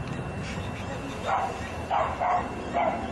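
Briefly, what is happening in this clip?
A dog barking six short times over a steady background hum.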